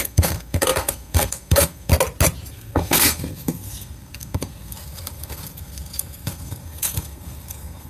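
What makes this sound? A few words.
metal file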